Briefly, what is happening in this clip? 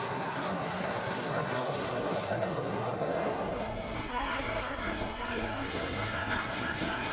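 Jet engines of Boeing 737 Classic airliners, CFM56-3 turbofans. First a 737-300 runs on the runway with a loud, steady rumble and a high whine.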